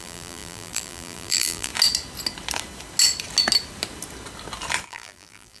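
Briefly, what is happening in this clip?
Metal chopsticks clicking against a small ceramic bowl and sauce dish as a pan-fried bun is picked up and dipped.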